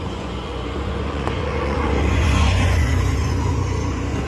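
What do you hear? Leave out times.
A motor vehicle drives past.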